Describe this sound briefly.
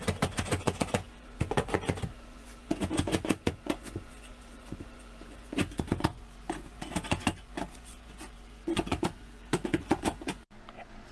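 Hand trowel tapping and scraping as dry-pack mortar is packed down along the edge of a shower pan, in quick bursts of taps with short pauses between. A steady low hum runs underneath.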